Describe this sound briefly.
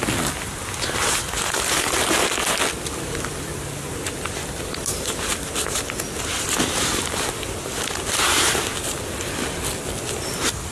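Osprey 65-litre rucksack being put on and adjusted.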